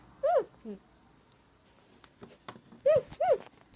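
Short, high, voice-like calls, each rising then falling in pitch: one about half a second in, and two in quick succession near the end, with a few faint clicks between.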